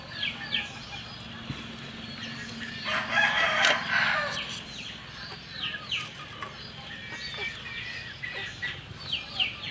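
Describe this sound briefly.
Domestic chickens clucking around the yard.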